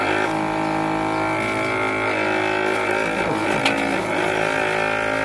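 Electric vacuum sealer's pump running with a steady hum, drawing the air out of a plastic bag before sealing.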